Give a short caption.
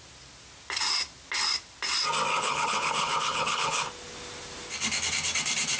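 Sandpaper rubbing against the edges of a cured carbon-fibre part to smooth them. A handful of short separate strokes comes first.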